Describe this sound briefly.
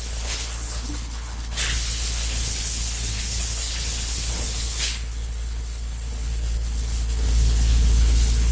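Spray-foam gun spraying closed-cell polyurethane insulation foam with a steady hiss over a continuous low hum.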